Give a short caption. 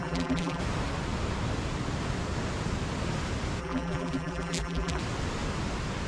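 Petrohué Falls' whitewater rushing steadily, an even, unbroken wash of water noise.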